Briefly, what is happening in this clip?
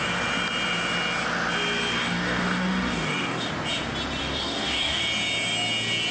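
Several car horns honking in long, overlapping blasts over engine and road noise: the celebratory honking of a wedding convoy.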